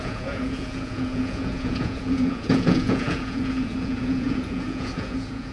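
Paris Métro line 2 train running along the elevated track, heard from inside the carriage: a steady hum over rolling rail noise, with two sharp clunks, one about two and a half seconds in and one near the end.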